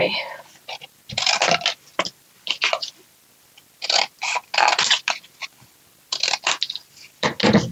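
Chipboard being cut and handled: a string of short, irregular cutting and rustling noises.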